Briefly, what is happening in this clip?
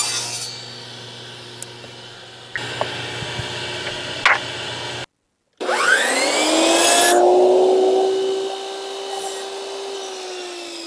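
Table saw running while cedar strips are ripped.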